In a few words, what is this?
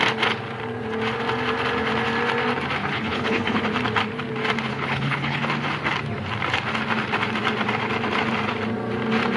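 plastic bag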